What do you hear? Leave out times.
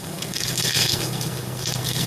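Fingers tearing open a fried zucchini patty, its crisp crust crackling faintly in two short bursts, with a few small crackles between them.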